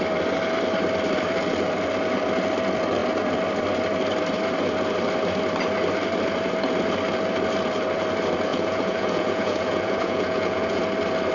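Baratza Encore burr coffee grinder switching on abruptly and running steadily: a constant motor hum with a single steady whine on top.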